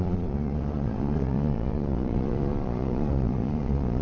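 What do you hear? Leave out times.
Cummins ISB diesel engine and Allison automatic transmission of a 2004 Eldorado EZ-Rider II bus, heard from inside the cabin as the bus drives along. Steady engine noise, with a whine that shifts in pitch as it gets under way.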